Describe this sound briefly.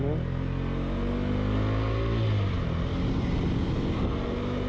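KTM 125 single-cylinder motorcycle engine accelerating.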